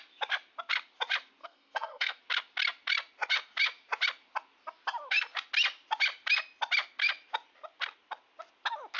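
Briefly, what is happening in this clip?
Chukar partridge calling.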